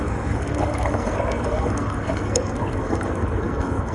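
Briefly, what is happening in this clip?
Shallow river water flowing and trickling steadily over a riffle.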